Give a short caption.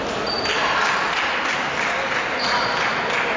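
Table tennis balls clicking off rackets and tables, several small ticks scattered irregularly, over a steady background of hall noise and distant voices.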